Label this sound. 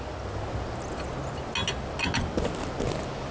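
lug nuts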